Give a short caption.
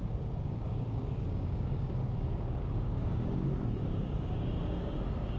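Steady city road traffic: the continuous rumble of cars and other motor vehicles on a busy road.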